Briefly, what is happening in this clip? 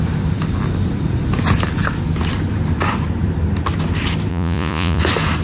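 Paper pages flipping and plastic wrapping crinkling as a booklet and packaged items are handled, with scattered soft clicks and rustles.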